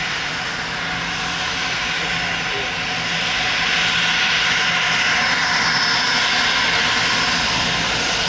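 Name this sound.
jet engine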